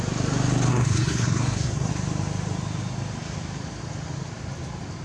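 A motor engine running with a steady, even pulse, loudest a second or two in and then slowly fading.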